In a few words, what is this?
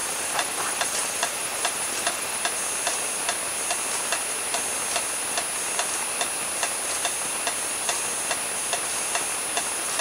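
ticking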